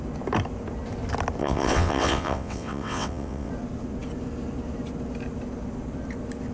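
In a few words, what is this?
metal clinking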